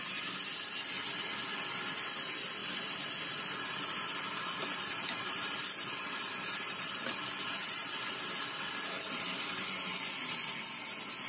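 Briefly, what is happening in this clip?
Large vertical band saw running and cutting through a log, a steady high hiss with a faint whine and a few small clicks.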